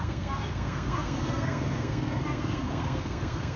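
Background chatter of several people talking at a distance over a steady low rumble.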